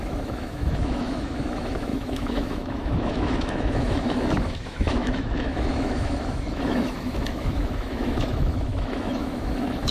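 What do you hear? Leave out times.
Mountain bike rolling downhill on a dry dirt and rock trail: a steady rumble of tyres on the ground and the bike rattling, with wind on the microphone and scattered short clicks and knocks from the trail.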